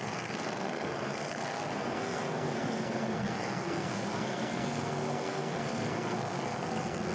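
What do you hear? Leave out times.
Several demolition derby cars' engines running hard and revving, their pitches rising and falling over one another with no break.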